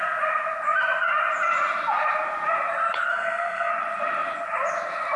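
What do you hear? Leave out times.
A leashed beagle whining in long, high drawn-out cries with small steps in pitch.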